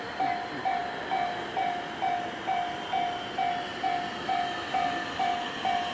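Railway level-crossing alarm ringing steadily at about two strikes a second, with a JR Kyushu 811 series electric train approaching faintly underneath.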